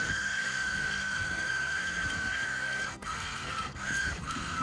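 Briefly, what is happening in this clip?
Remote-control model tractor's small electric motor and gearbox whining under heavy load as it tries to pull a loaded trolley, cutting in and out repeatedly, with fast clicking from the gears.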